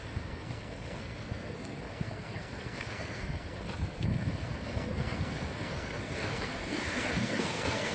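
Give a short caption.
Small sea waves washing and splashing over a flat rock shore, with gusts of wind buffeting the microphone.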